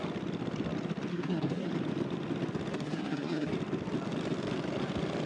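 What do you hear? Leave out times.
Small go-kart engine running steadily, a loud drone with a fast, even pulse.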